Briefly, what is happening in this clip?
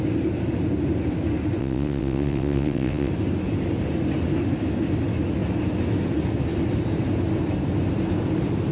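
Long freight train rolling past on the rails: a loud, steady noise of the wagons running by, without pause or break.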